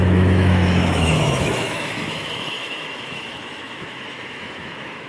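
Road traffic: a low, steady vehicle engine hum that drops away about a second in, followed by the lighter rush of cars passing on a busy road.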